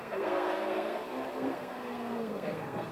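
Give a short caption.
Race car engines revving hard through a cone slalom, the pitch climbing and falling with gear changes and lifts off the throttle.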